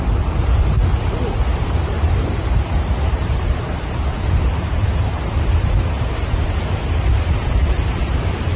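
Insects droning steadily, a thin high whine with a higher hiss that swells and fades about once a second, over a low uneven rumble.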